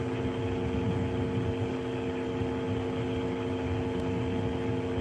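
Steady mechanical hum with several held tones over a low rumble, unchanging throughout.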